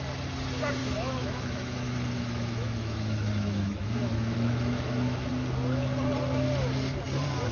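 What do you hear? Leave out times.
Rodeo ute's engine held at high revs in a burnout on the pad, wheels spinning in clouds of tyre smoke.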